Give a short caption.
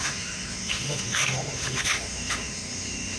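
Crickets chirping steadily in a high, rapidly pulsing trill.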